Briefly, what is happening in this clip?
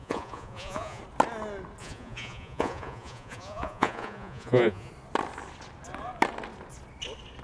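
Tennis balls struck by rackets and bouncing on a hard court during a rally.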